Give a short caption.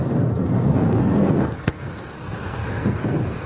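Bajaj Pulsar NS200 motorcycle riding along, its single-cylinder engine running under wind buffeting on the microphone.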